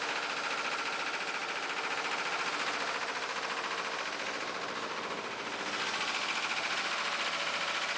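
Boat engine running close to the microphone: a loud, fast, even pulsing that eases slightly around the middle and picks up again.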